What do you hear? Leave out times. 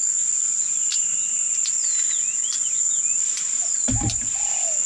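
A steady, high-pitched insect drone, with scattered short bird chirps and a few dull knocks.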